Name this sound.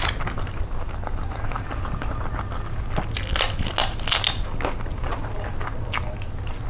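papad crunch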